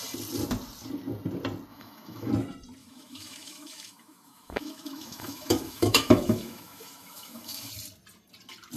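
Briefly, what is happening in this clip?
Kitchen mixer tap running into a stainless steel sink while a metal pot and bowl are washed under it, with the water stream briefly interrupted and occasional sharp clanks of metal against metal.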